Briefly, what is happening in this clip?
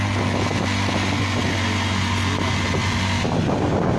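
Motorcycle engine running at a steady cruise while riding, heard from the bike.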